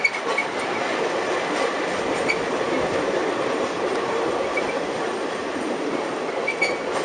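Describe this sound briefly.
Passenger coaches of a steam-hauled train running over the rails, heard from a coach window.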